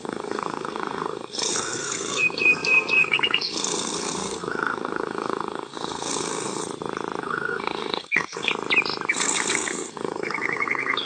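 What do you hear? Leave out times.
Domestic cat purring loudly and steadily.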